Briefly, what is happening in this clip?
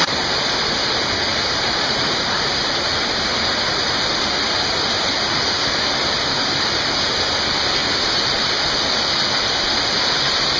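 Steady rush of a mountain stream and small waterfalls in a narrow canyon.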